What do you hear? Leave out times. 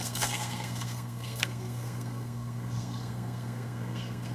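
Cardstock being handled on a paper trimmer: a few light clicks and soft paper sliding, over a steady low hum.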